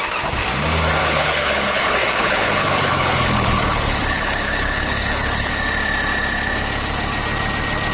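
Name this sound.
car engine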